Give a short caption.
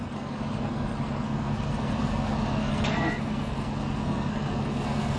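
Diesel locomotive engine running with a steady low hum.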